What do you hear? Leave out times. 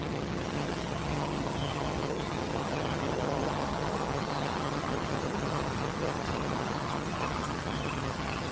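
Outdoor ambience: a steady background noise with faint bird chirps now and then.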